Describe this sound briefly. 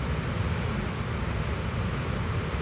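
Loud, steady rushing of a big whitewater rapid pouring down a steep granite slide.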